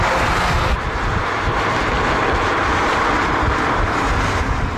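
VW Golf R Mk8.5 prototype driving at speed, its turbocharged 2.0-litre four-cylinder engine heard under strong wind noise on the microphone.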